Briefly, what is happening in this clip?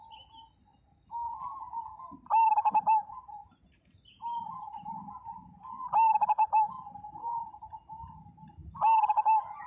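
Zebra dove (perkutut) singing.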